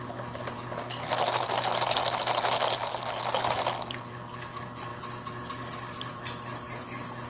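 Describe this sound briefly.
Bubble milk tea being sucked up through a straw.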